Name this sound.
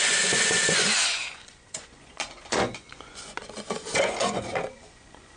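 drill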